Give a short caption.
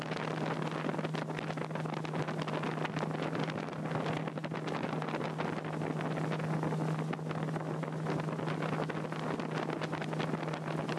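A motorboat's engine running steadily underway, a constant low hum held on one note without change in speed.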